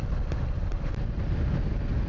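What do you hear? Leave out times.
Rumble of a vehicle moving along a road with heavy wind buffeting on the microphone and constant crackling pops.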